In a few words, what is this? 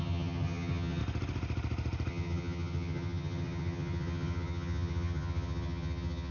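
motorcycle exhaust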